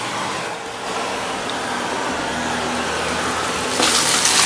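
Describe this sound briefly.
Shark Navigator upright vacuum running as it sucks crunchy debris out of a shag rug, a dense crackle and rattle of particles over the steady motor tone.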